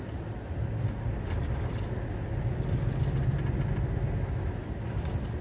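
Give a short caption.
Truck engine running with road noise while driving, heard from the cab: a steady low rumble.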